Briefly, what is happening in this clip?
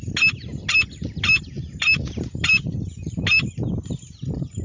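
Female francolin (teetar) calling.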